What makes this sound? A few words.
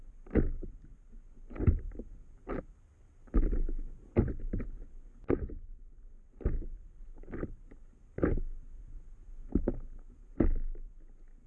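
waves on hull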